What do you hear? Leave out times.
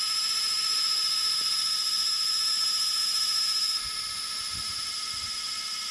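Small N20 DC motor whining steadily as it spins a twelve-blade cardboard model radiator fan on its pulley. The high tone holds steady, shifting slightly in pitch and level several times.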